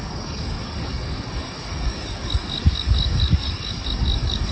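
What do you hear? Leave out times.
Insects calling in a fast pulsing rhythm over quiet outdoor ambience.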